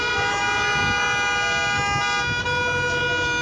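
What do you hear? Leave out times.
Many car horns honking together in long, overlapping blasts.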